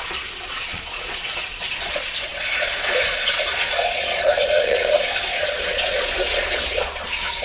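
Grape wash pouring from a plastic bucket into a stainless-steel still pot, a steady splashing stream that grows heavier about two and a half seconds in as the bucket tips further.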